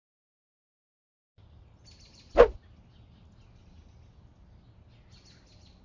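Silence for about a second and a half, then faint outdoor ambience: a low rumble with a few high bird chirps. About two and a half seconds in comes one sudden sharp swish, the loudest sound.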